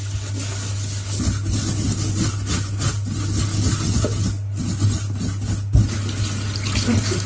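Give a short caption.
Kitchen tap running into a stainless steel sink, water splashing over hands and a soapy sponge as it is scrubbed and rinsed, over a steady low hum.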